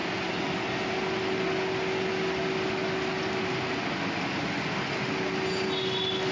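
Four-colour flexographic printing press running, feeding printed plastic film for woven sack bags over its rollers: a steady mechanical rumble with a steady hum through it.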